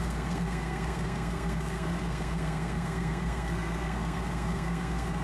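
Steady low machine hum with two faint, thin steady whine tones above it, unchanging throughout: background noise of a running appliance in the room.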